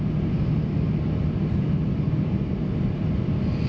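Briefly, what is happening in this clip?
Steady low drone inside the cabin of an Airbus A350-900 over the wing, its Rolls-Royce Trent XWB-84 engines and the airflow heard during the climb after takeoff.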